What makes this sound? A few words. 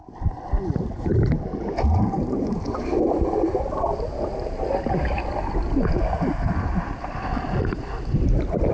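underwater splashing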